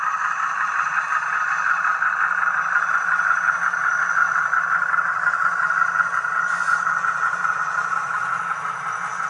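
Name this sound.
model train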